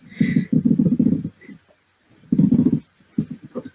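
A woman's low, creaky murmuring voice in two short stretches, with no clear words.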